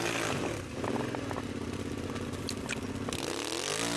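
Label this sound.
ATV engine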